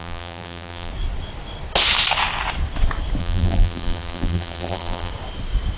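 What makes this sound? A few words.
rifle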